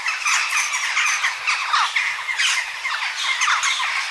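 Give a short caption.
Jackdaws calling: a busy, unbroken stream of short, sharp calls following one another quickly and often overlapping.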